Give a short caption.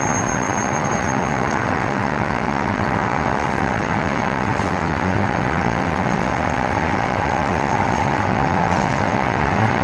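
Steady drone of freeway traffic overhead.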